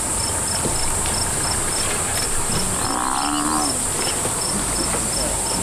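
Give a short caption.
Cape buffalo bellowing in distress as lions pull it down: three calls.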